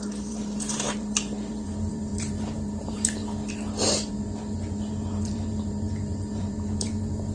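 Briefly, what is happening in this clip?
Close-miked eating: wet, squishy chewing and biting of sauce-coated seafood boil, with scattered smacks and clicks.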